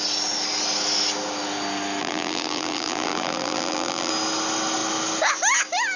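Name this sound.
vacuum cleaner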